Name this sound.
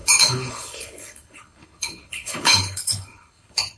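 cutlery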